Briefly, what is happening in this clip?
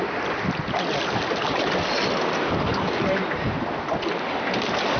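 Wind buffeting the microphone over water splashing and slapping around a small boat, with irregular short splashes and knocks.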